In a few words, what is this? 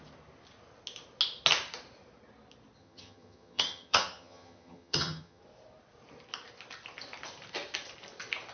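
shampoo bottle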